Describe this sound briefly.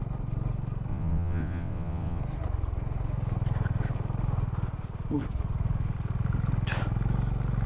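Motorcycle engine running while riding a dirt track, under a loud, steady low rumble of wind on the microphone, with a few short knocks from the rough ground.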